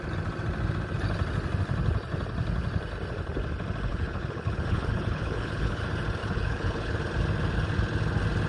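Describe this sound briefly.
Lister 0.6-litre single-cylinder petrol engine of a 1952 Trusty Steed tractor running steadily while pulling a single-furrow plough through soil.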